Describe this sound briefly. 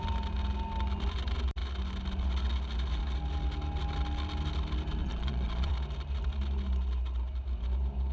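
Caterham Seven race car engine at racing speed, its pitch climbing and dropping repeatedly as it revs up through the gears and comes off the throttle for corners, under heavy wind buffeting on an open-cockpit onboard microphone.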